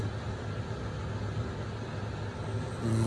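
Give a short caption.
A woman snoring in her sleep with her mouth open.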